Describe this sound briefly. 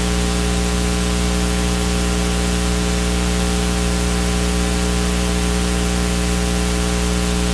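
Steady electrical mains hum with a hiss, unchanging throughout, from the sound system's audio feed; no other sound comes through.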